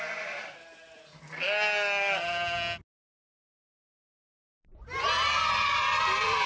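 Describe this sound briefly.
Four long, wavering, bleat-like vocal cries one after another, a brief dead silence.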